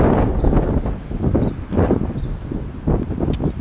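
Wind buffeting an outdoor action-camera microphone: an uneven low rumble, strongest in the first second, with a few faint clicks near the end.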